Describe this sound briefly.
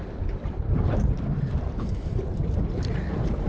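Wind buffeting the microphone on a small fishing boat at sea: a heavy, steady low rumble, with a few light knocks scattered through it.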